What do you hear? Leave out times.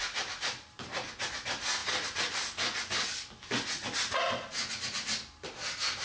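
Squeegee rubbed over the backing of a vinyl wall decal: runs of rapid, scratchy back-and-forth strokes broken by a few short pauses.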